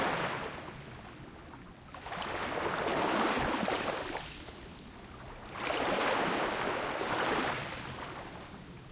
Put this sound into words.
Soft Wave for relaxation - Japan Setouchi
Listen to this relaxing waves from the small town of Ushimado by the Seto Inland Sea Japan.
relaxation, wave, meditative, relax, meditation, relaxing